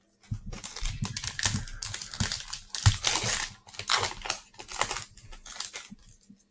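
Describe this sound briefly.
Thin plastic packaging crinkled and torn open by hand: a couple of short crinkles.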